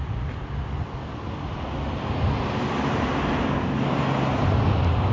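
A road vehicle passing over a low rumble, its noise building to a peak in the middle and cut off suddenly near the end.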